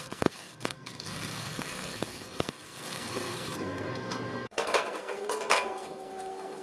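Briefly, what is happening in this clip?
Electric arc welding on a steel gate post: a steady crackling sizzle from the arc with a few short breaks.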